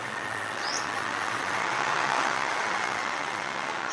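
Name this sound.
traffic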